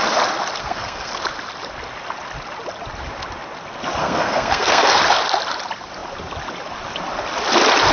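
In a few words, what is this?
waves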